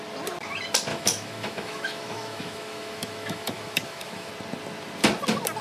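Knocks and clatter of heavy hardwood pieces being handled and set onto a wooden table base, a couple of single knocks early and a quick cluster of knocks near the end, over a steady background hum.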